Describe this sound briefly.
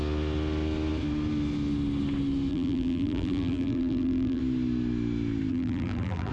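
Yamaha WR125X supermoto's single-cylinder four-stroke engine pulling hard at high revs on the road. Its pitch sags slowly with two brief dips.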